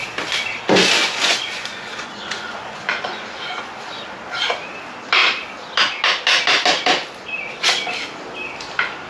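Hand tools and metal engine parts clinking and knocking while the last pistons are removed from a 6.0 L LS V8 block. Some of the knocks have a short metallic ring, and a quick run of about six knocks comes a little past halfway.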